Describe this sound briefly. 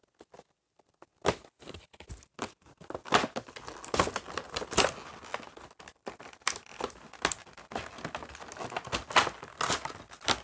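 Plastic and cardboard doll packaging being handled and opened: crinkling, tearing and small knocks.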